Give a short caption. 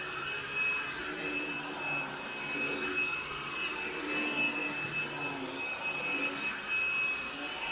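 Upright vacuum cleaner running over carpet: a steady high motor whine, with a lower hum that wavers up and down in pitch as it works.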